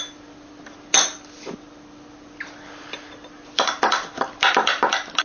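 Metal spoon clinking and scraping against a small glass cup while scooping whole-grain mustard. There are a few separate clinks, then a quick run of clinks near the end.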